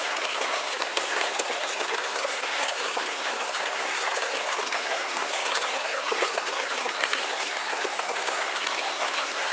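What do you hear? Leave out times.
Shallow stream running over a rocky bed, a steady rush of water with fine splashing and trickling from small riffles.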